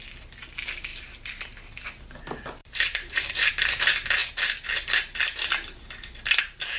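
Sandpaper rolled around a screwdriver tip rasping inside a hollow turkey wing bone to smooth its bore, in quick back-and-forth strokes. The scratching is lighter at first and turns louder and faster from about two and a half seconds in.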